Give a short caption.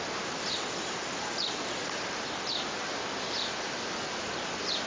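Outdoor ambience.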